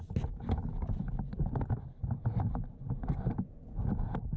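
Irregular clunks and knocks of a replacement starter motor and engine parts being handled as the starter is worked into place in a Honda Odyssey engine bay, with rustling of a work jacket close to the microphone.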